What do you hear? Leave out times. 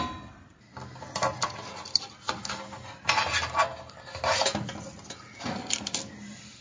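Screwdriver turning out screws on a window air conditioner's sheet-metal control box, with irregular metallic clinks and clatters in short clusters as the panel and the capacitor clamp are loosened and handled.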